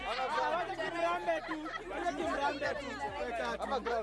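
A group of people chattering and laughing, several voices talking over one another at once.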